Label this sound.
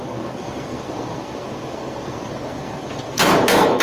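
revolver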